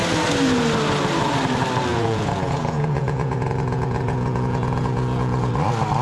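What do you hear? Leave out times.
Polaris Khaos RMK 9R snowmobile's two-stroke twin being revved in repeated throttle blips, its pitch rising and falling.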